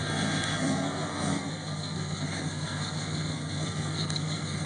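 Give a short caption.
A 4x4 truck's engine running steadily at low revs as the truck crawls over a rocky trail, with occasional sharp knocks.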